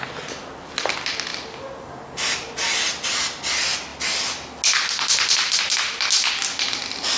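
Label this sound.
spray can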